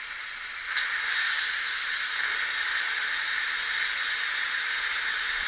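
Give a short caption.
Dental handpiece with its water spray, together with the suction tip, hissing steadily in the patient's mouth as the root canal post space in a molar is drilled wider for a post that fits too tightly.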